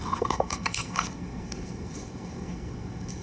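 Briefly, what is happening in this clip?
Hard plastic clicks and scrapes as the snap-on back cover of an Onn walkie-talkie is pried off its battery compartment.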